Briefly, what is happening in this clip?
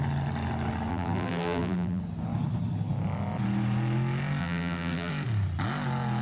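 Lifted mud-bog trucks' engines revving hard as they churn through deep mud, the pitch surging up and dropping again and again. The sound changes abruptly a few times as one truck gives way to the next.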